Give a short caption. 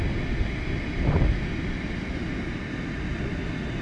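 LIRR M7 electric train standing at the platform, its onboard equipment giving a steady hum and hiss with a heavy low rumble.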